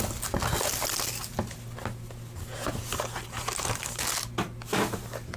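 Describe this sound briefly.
Foil-wrapped trading card packs crinkling and a cardboard card box being torn open and handled, in irregular rustles and crackles, over a faint steady low hum.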